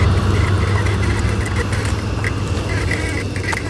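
Waterfowl calling faintly from across the water, short calls repeated throughout, over a steady low rumble.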